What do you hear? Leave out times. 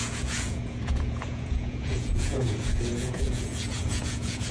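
A palm rubbing quickly back and forth over a sheet of paper laid on a gel printing plate, burnishing it to lift the print: a dry, fast swishing of skin on paper, with a couple of short pauses.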